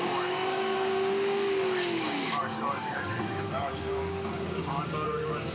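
Dart 363 cubic-inch V8 in a drag car, revved up and held at high rpm for about two seconds, then dropping back to a low rumble.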